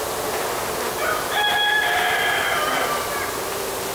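A rooster crowing once, a single drawn-out call of about two seconds starting a little over a second in, over a faint steady background hum.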